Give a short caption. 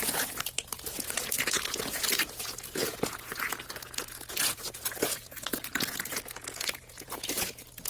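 Slime being stretched and pulled apart, making irregular sticky crackles and small pops. A few pops stand out louder than the rest.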